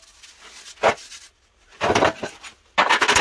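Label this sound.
power tool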